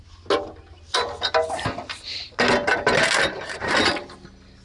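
Metallic clanks and clinks as a Makita metal cut-off saw is set down and shifted on a steel plate between angle-iron guides, metal striking and scraping on metal. A single clank comes about half a second in, then bunches of sharp ringing clinks, the busiest and loudest in the middle, with a last knock near the end.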